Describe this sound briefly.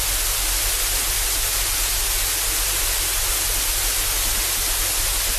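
Loud, steady static hiss with a low hum beneath it, unchanging, with no other sound standing out.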